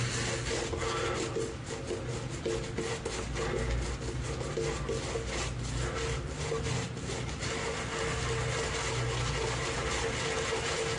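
Silvertip shaving brush worked over the face, building lather: faint soft brushing with small irregular wet clicks from the lather.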